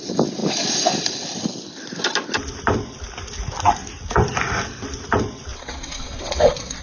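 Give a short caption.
Scattered sharp knocks and clatter from a wooden cutting board and steaks being handled on a smoker's side shelf. The board nearly tips over.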